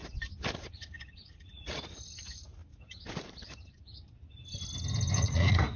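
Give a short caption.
Hickory wood chips rattling into the Masterbuilt smoker's metal side-loading chip tray as it is handled, filled and slid back into its port.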